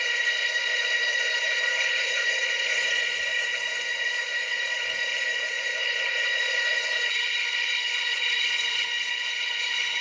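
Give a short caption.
Bandsaw running with a steady high whine as its blade cuts curves through thick wooden letter blanks.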